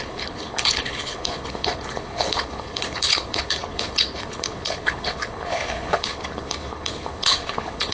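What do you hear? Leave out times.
A person chewing chewy grilled clam meat, with wet mouth sounds and scattered sharp clicks.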